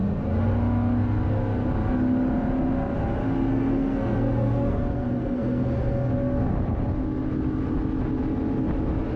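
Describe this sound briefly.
Cobia 350 center console boat running at speed on its outboard engines: a steady engine drone under the rush of water and wind.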